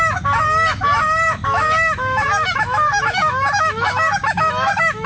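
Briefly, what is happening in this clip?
A flock of Canada geese honking continuously, many calls overlapping into a dense chorus.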